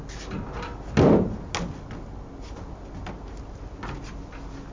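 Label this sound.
metal knocks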